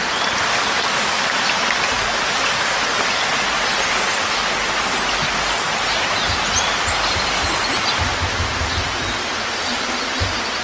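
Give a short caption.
Breaded chicken patty deep-frying in a pan of hot oil over an open wood fire: a steady, dense sizzle with scattered small pops.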